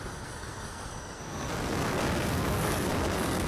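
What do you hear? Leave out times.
Small model jet turbine heard from on board the RC jet, with rushing air noise.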